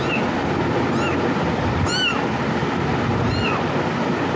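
A kitten mewing: four short, high mews about a second apart, over a steady hiss.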